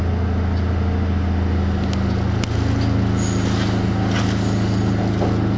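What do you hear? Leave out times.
Kintetsu electric train.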